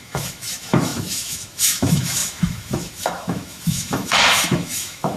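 A dog and a cat wrestling on a hardwood floor: irregular thumps, knocks and scrabbling of paws and bodies against the wood, with one longer, louder rush of noise about four seconds in.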